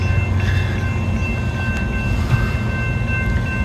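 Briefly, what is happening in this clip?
Norfolk Southern diesel locomotive horn sounding a three-note chord.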